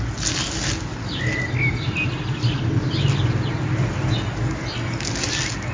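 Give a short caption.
Crisp fried sfenj dough being torn apart by gloved hands, giving a few short crackling rustles. Small birds chirp faintly in the background over a low steady hum.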